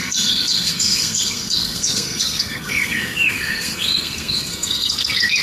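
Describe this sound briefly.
Wild birds calling outdoors.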